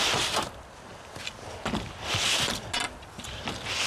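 Snow being swept off solar panels with a long pole: faint swishes of sliding snow, with a few short knocks of the pole against the panels.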